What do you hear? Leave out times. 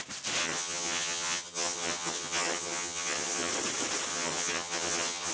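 Plastic stretch wrap crinkling and crackling as it is peeled and torn off a wrapped package, a steady run of small crackles.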